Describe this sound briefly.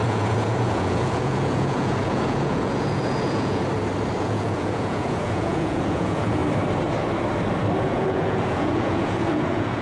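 KiHa 183-5200 series diesel railcar train running past and pulling away from the platform.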